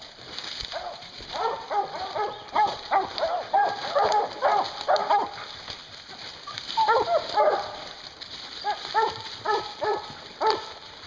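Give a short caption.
Hounds barking in bursts of short, pitched barks with brief pauses between. The hunter takes this baying to mean the bear is treed.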